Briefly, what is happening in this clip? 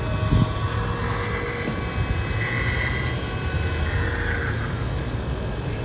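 Electric motors and gearing of a 1/14-scale RC Volvo EC360 excavator whirring as the boom lifts and the upper body slews round.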